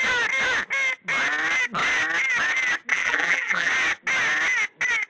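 Hand-blown goose call worked hard and fast, a string of loud honks and clucks, each breaking from a low note up to a high one, a few every second, meant to draw a passing flock in to the decoys.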